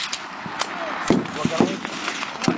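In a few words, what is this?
machine gun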